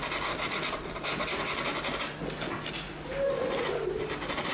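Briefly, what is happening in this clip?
A paintbrush scrubbing oil paint across a stretched canvas in quick, rasping back-and-forth strokes, coming in three spells with short pauses between.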